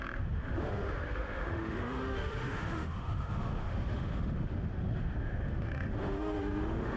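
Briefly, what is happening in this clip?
2015 KTM 125 SX two-stroke single-cylinder engine ridden hard on a motocross track, its pitch climbing and dropping back again and again as the rider accelerates, shifts and rolls off, over a constant low rumble.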